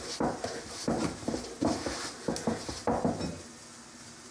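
Bread dough kneaded by hand in a glass bowl: a run of irregular soft thumps and knocks, two or three a second, that stops about three and a half seconds in.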